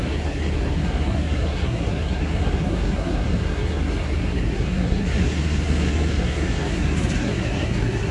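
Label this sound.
boat engine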